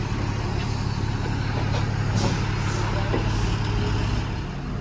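Steady low hum of an idling diesel engine.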